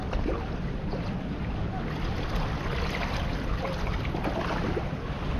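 Small waves lapping and splashing among shoreline rocks in shallow water, with irregular little splashes over a steady rumble of wind on the microphone.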